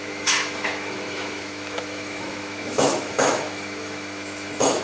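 Hard objects clinking and knocking together: a couple of light clinks, then two louder pairs about three and five seconds in, over a steady machine hum.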